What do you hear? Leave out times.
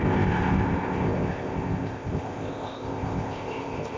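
Busy city pedestrian-street ambience.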